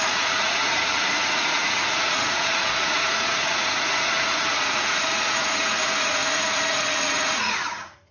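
Food processor motor running steadily under load, with a whining tone, as it mixes thick ground-fish and sago dough. It winds down and stops about seven and a half seconds in, followed by a single click.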